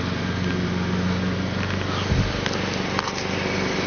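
A steady low motor hum, with a short low thump a little over two seconds in and a few sharp clicks around three seconds.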